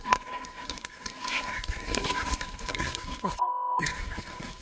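Mountain bike rattling and knocking down a rough trail, tyres rumbling over dirt and roots, with wind on the microphone. A little past halfway a steady 1 kHz bleep tone replaces all other sound for about half a second.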